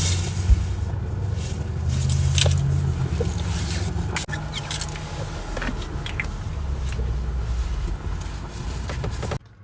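Small clicks, light rattles and rustles of things being handled over a steady low hum, with a brief hiss near the start. The hum cuts off suddenly near the end.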